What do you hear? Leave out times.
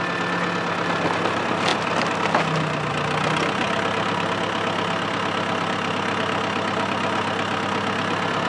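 Old Valmet 872K forwarder's diesel engine running steadily while its hydraulic crane loads sawmill slabs. A whine steps up and down in pitch several times as the crane works.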